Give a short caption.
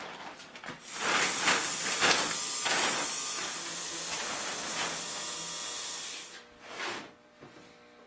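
Clear plastic sheeting rustling and crinkling as it is pulled and tucked down over a chest of drawers.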